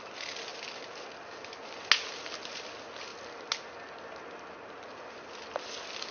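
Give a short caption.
Dead, ice-coated branches being snapped off a small tree by hand, with twigs rustling between three sharp cracks.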